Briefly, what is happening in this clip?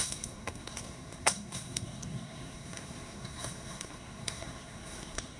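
Dry leaf litter and twigs crackling and snapping underfoot.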